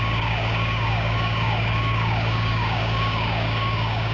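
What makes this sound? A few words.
siren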